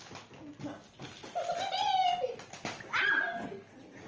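High-pitched whining and squealing, without words, from girls with chocolate bars held in their mouths. There is a held whine about one and a half seconds in, and a shorter, sharper squeal near the end.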